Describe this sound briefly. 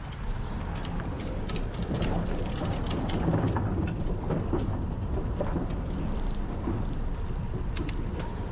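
Wind rumbling on a bicycle-mounted camera's microphone while riding, with scattered rattles and clicks from the bike rolling over cracked asphalt.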